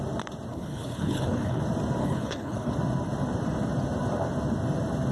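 Interior running noise of a Class 350 electric multiple unit at speed: a steady low rumble of wheels on the rails, growing a little louder in the first second or so, with a couple of sharp clicks in the first few seconds.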